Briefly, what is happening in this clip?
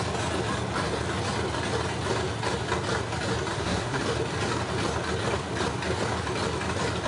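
Ford 5.4-litre V8 fitted with aftermarket camshafts and long-tube headers, idling steadily, its vacuum lines connected and no vacuum leaks.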